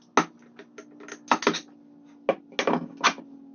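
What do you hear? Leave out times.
A metal pipe clamp being handled and laid across a glued-up wooden panel: a run of irregular sharp clanks and knocks.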